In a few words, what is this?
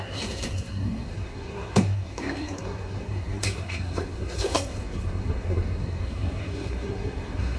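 cooking pot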